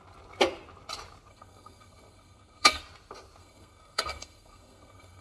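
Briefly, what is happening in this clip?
A spatula clinking and scraping against a wok while food is stir-fried: a dozen or so irregular strokes.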